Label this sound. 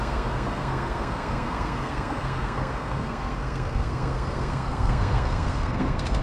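road traffic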